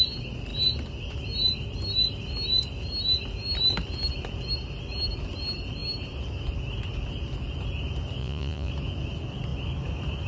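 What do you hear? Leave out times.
Night insect chorus: a steady high trill.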